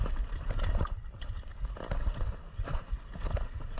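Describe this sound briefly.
Downhill mountain bike ridden fast over a dirt trail: a steady rush of wind buffeting the camera microphone, the tyres rolling over dirt, and frequent rattles and knocks from the bike over rough ground.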